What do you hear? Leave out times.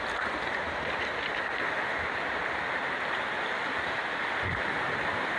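Rushing white water of a fast river heard from a tube raft riding the rapids, a steady roar that grows louder as the raft moves into rougher water.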